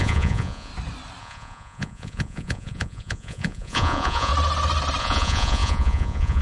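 An old Chevrolet Monte Carlo's engine being started. The starter cranks in a quick run of pulses for about two seconds, then the engine catches a little past halfway and keeps running, revving as the gas pedal is pumped. The engine is also heard running briefly at the very start.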